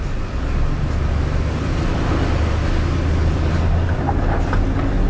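Toyota LandCruiser 79 Series engine running steadily under load as the four-wheel drive crosses a creek ford, with water splashing around the wheels.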